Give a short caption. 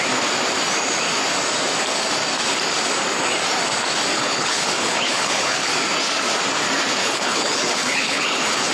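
Outdoor ambience: a steady hiss with a faint constant high insect drone, and a few short, faint high chirps.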